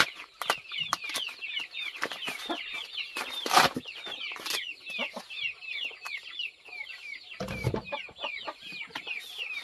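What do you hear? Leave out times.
Fresh ears of corn being husked by hand: green husks ripped and snapped off in sharp tearing sounds, with a few dull thuds. Under it, chickens chirp rapidly and without a break.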